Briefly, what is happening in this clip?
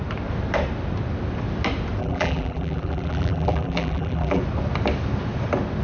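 Bauer Products camper entry door lock being worked by hand: about a dozen sharp, irregularly spaced clicks as the latch and deadbolt are operated, the mechanism working as it should.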